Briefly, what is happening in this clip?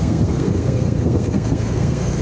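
A motorcycle riding along the road, with its engine and road noise mixed with wind buffeting the microphone, steady throughout.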